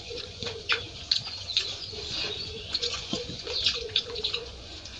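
Eating by hand: a quick, irregular run of small wet smacks and squishes as fingers mix rice with curry and mouths chew.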